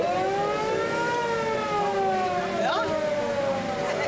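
A fire engine siren: one wailing tone that climbs slowly for about a second and a half, then sinks slowly for the rest of the time.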